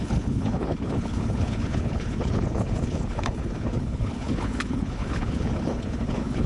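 Yamaha Ténéré 700's parallel-twin engine running as it is ridden off-road, mixed with heavy wind buffeting on the microphone. A couple of sharp clicks come in the second half.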